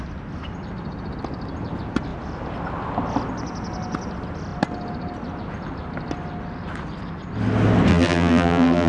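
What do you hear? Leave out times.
Tennis balls struck by rackets and bouncing on an outdoor court.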